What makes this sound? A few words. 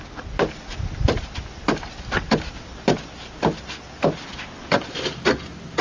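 digging tool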